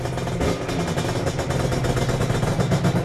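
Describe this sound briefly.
Yamaha RD350's two-stroke parallel-twin engine running and revving.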